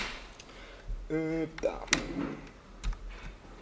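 Small clicks and light metallic rattles of a USB stick being handled and pushed into a laptop's USB port, with a few sharp clicks in the second half. A brief hummed voice sounds about a second in.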